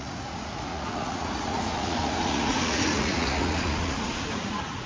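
A road vehicle passing by: a broad rush of engine and tyre noise that swells to a peak about three seconds in, then fades away.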